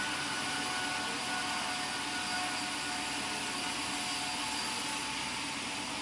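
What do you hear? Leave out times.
Large vertical band saw running steadily while a board is fed through the blade: a constant mechanical hum.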